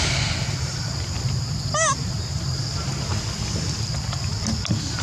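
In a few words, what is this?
monkey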